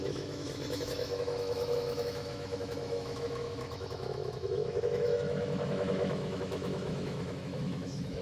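Arctic Cat Trail Cat snowmobile's two-stroke engine idling at a steady pitch, its exhaust header half open. It picks up slightly for a moment in the middle.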